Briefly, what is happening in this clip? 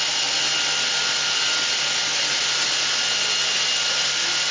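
Biesse Rover 322 CNC router machining a wooden panel: a steady, loud machine noise with several high whining tones over a low hum.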